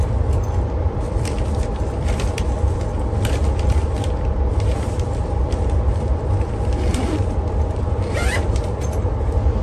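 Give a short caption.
Steady low rumble and hum inside a standing Oscar H-set double-deck electric train carriage, from its air-conditioning and onboard equipment.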